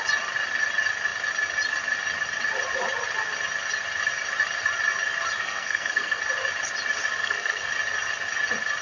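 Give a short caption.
A steady high-pitched whine runs throughout, with faint, distant voices now and then.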